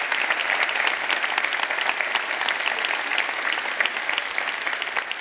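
Audience applauding, a dense patter of many hands clapping that begins to thin out near the end.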